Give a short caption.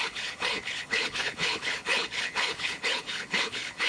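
Agawa folding bow saw with its multi-purpose blade cutting through dry hophornbeam (ironwood) in quick, even back-and-forth strokes, each stroke a rasp.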